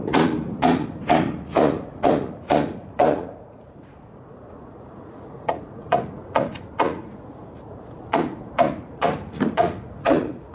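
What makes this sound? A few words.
hammer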